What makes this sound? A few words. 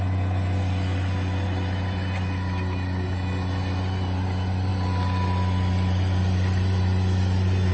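mini skid steer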